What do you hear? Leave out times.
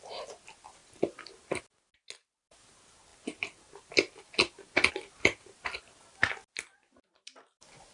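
Close-miked chewing of a small baked pastry, with many short crunchy clicks and wet mouth sounds.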